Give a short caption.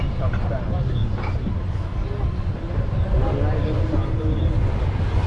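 Low, steady rumble of an open-sided passenger shuttle cart rolling along.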